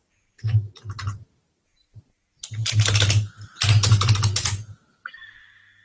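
Computer keyboard typing in several short runs of quick keystrokes, loudest about two and a half and three and a half seconds in. A faint steady high tone starts near the end.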